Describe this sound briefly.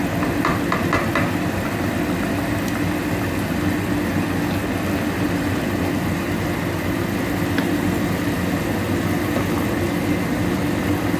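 Beef stew simmering in a granite-coated pot, bubbling steadily.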